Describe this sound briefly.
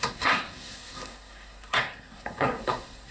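A dishwasher's wire plate rack being handled, with scrapes, rattles and knocks.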